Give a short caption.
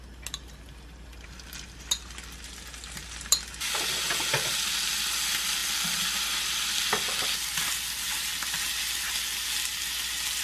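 Low steady hiss of a pot of water boiling on a gas stove, with scattered clinks of dishes and utensils.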